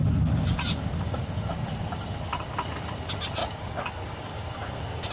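Nestling bird begging from its nest: short, scattered chirps and clicks, some in quick runs of three or four. A low rumble fades out in the first second.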